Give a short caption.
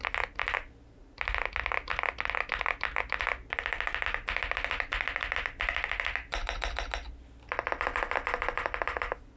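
Fast typing on a Leobog Hi75 aluminium gasket-mount mechanical keyboard fitted with Vertex V1 switches: dense runs of crisp, poppy keystrokes that sound like bubble wrap.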